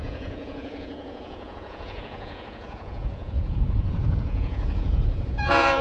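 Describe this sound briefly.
Two Clyde-built EMD diesel-electric locomotives, GM10 and S303, with their two-stroke V16 engines working as they approach, pass and draw away with their carriages.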